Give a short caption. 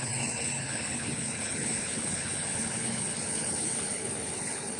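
Freight train of loaded double-deck car-carrier wagons rolling past on the rails, a steady dense rumble and rattle of wheels and wagons.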